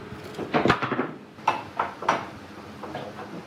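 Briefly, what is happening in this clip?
Corded electric chainsaw running and cutting into a large wooden log in two long steady passes, with a couple of loud knocks between them.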